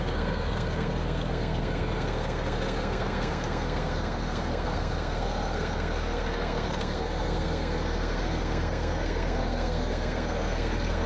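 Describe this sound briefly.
New Holland Simba 30 mini tractor's diesel engine running steadily under load while it drags a tine cultivator through dry soil.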